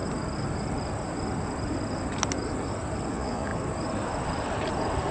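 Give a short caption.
A steady, high-pitched insect chorus from the summer grass, one part pulsing quickly, over a low rumble of wind and distant airport noise.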